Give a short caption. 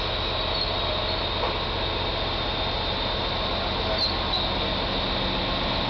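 British Rail Class 56 diesel-electric locomotive working hard under full power (a thrash).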